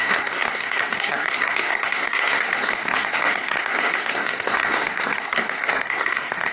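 Congregation applauding: the applause breaks out suddenly just after the start and goes on steadily and loudly.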